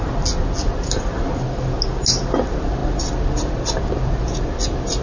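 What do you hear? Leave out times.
Double-edge safety razor cutting through lathered stubble in short strokes.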